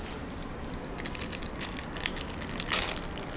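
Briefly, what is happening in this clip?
Foil trading-card pack being torn open and crinkled by hand: scattered crackles.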